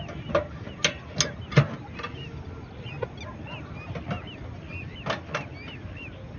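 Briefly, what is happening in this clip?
Scattered clicks and metallic knocks from a portable butane camping stove as a fresh gas canister is fitted and the stove is worked, the burner not yet lighting.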